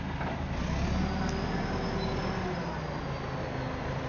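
Wheel loader's diesel engine idling steadily: a low, even rumble with a faint thin whine above it.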